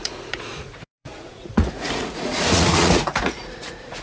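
Handling noise: a sharp knock, then a second or so of rustling and scraping with small clicks, as the phone camera is picked up off its holder and moved. A brief dead gap about a second in breaks the sound.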